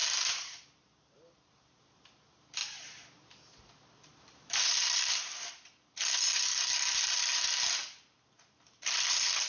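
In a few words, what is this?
impact wrench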